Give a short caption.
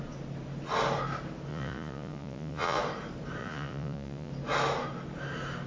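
A man breathing hard in time with bodyweight squats.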